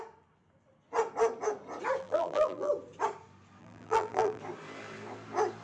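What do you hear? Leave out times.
A dog barking.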